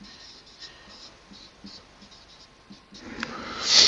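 Dry-erase marker writing on a whiteboard: a run of faint, short scratchy strokes as an equation is written, with a louder rush of noise near the end.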